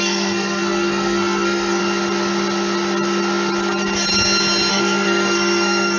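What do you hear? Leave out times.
Circular saw blade on a step-motor-driven three-axis milling machine, its motor running with a steady hum.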